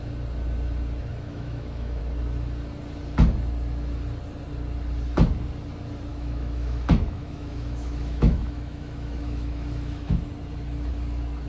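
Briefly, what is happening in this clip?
Repeated instep kicks landing on a sheet-metal-clad corner, each a sharp knock.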